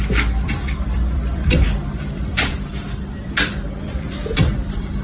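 Shovel and hoe blades striking soil and roots while digging out a tree, about one sharp strike a second, over a steady low hum.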